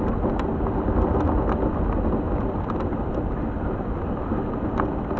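Thunderstorm: a low, steady rumble of thunder with the hiss of rain, and scattered faint ticks through it.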